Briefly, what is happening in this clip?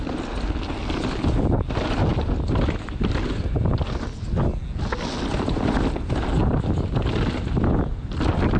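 Wind rushing over the camera microphone and tyres rumbling over a dirt trail as a mountain bike descends fast, with the bike rattling and knocking over bumps and roots.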